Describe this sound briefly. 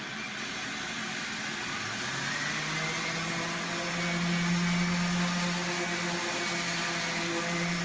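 Shop vacuum switched on with a rising whine and a steady rush.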